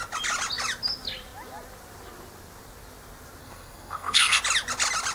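Eastern rosella chattering: two bursts of quick, squawky calls, each about a second long, a few seconds apart.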